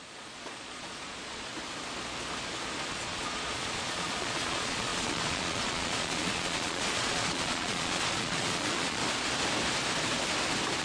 Soundscapes > Nature
33 Minute Thunderstorm
A thunderstorm recorded by my condo's deck with MANY loud thunderclaps. I couldn't get a gradual buildup with the storm approaching due to landscapers mowing the grass. They stuck around till the last minute! They left as soon as the rain started falling so I began recording from there. My wind chimes are also heard throughout the recording. Recorded with my usual Zoom H6 Essential. Edited with AVS Audio editor.